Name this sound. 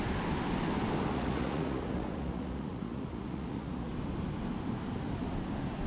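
ocean surf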